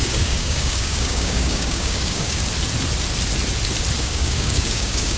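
Steady rain ambience: an even hiss of rainfall with a low rumble underneath.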